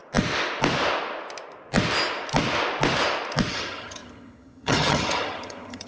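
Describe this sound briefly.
Ruger Wrangler .22 single-action revolvers fired by several shooters at once: about eight sharp cracks in uneven succession, some in quick pairs, each trailing off in a short echo.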